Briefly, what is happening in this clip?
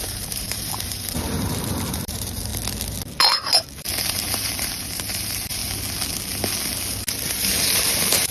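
Liquid sizzling and bubbling in an aluminium mess tin over a charcoal grill, with a few sharp metal clinks, one ringing briefly.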